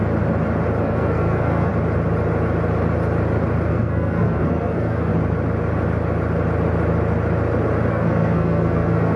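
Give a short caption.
Narrowboat diesel engine running steadily at cruising speed, a constant low drone heard from on board.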